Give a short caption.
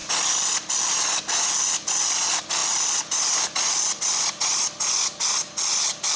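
Compressed-air schutz-type spray gun with a screw-on bottle hissing as it sprays a fine-textured coating.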